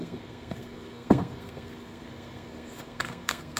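Hands handling a deck of tarot cards on a table: a thump about a second in, then from about three seconds a quick run of card taps, about four a second, as the deck is shuffled. A steady hum runs underneath.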